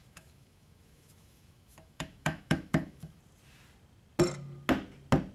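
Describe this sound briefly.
Hammer blows driving a new front-axle pivot bushing into the bore of a Ford 8N tractor's front axle.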